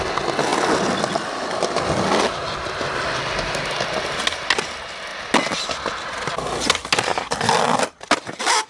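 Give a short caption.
Skateboard wheels rolling over rough concrete, broken by repeated sharp clacks of the board popping and landing.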